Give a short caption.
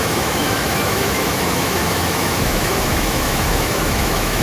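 Steady rush of a mountain stream tumbling over rocks and small falls, an even, loud hiss of water.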